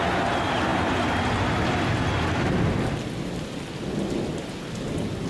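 Rain falling with a rumble of thunder. The thunder peaks about two and a half seconds in, then eases to softer steady rain.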